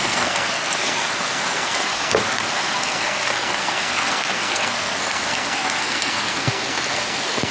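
Steady rain falling, an even hiss throughout, with a few sharp taps, the loudest about two and a half seconds in.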